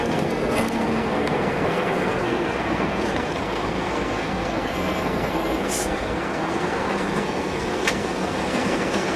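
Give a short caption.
Karosa C934 bus with its Renault MIHR diesel engine, heard from the passenger cabin while driving.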